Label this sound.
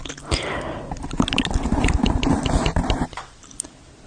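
mouth sounds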